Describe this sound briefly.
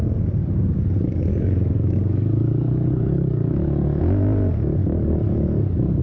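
A 450cc single-cylinder four-stroke race quad's engine, heard from the rider's seat as it is ridden hard over a dirt trail, its revs rising and falling as the throttle is worked.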